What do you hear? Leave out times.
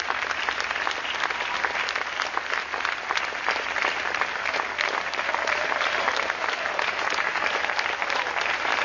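Audience applauding: many hands clapping at a steady level throughout.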